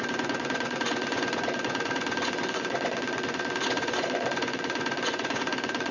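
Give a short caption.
Vintage Doll tinplate live-steam locomobile running steadily, its belt driving a blacksmith figure whose metal-headed hammer taps rapidly on a small anvil.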